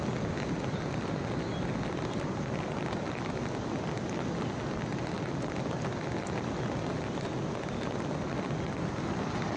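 Steady rain falling, with scattered drops ticking on nearby surfaces.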